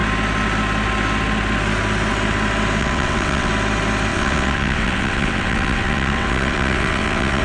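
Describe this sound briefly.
Kubota L3901 tractor's three-cylinder diesel engine running at a steady speed, heard close up from the operator's seat while the tractor carries pallets on its loader forks. A thin high whine comes and goes over the engine.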